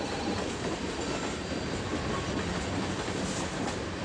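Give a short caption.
Freight cars (boxcars, tank cars and covered hoppers) rolling past at low speed, with the steady rumble of the train and wheels clicking over the rail joints.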